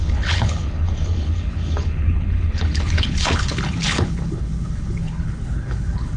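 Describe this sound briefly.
Water sloshing and splashing around an inflatable dinghy as a child plays in it and dips a paddle into the water, with a handful of sharp knocks or splashes. A steady low hum runs underneath.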